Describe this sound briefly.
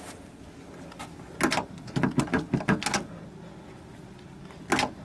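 Irregular knocks, clicks and rustles of things being handled and bumped.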